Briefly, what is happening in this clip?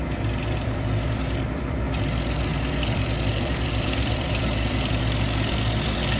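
Wood lathe running with a steady low hum while a tool works the spinning pecan bowl, a high hiss of tool on wood that breaks off briefly several times as the tool comes off the work.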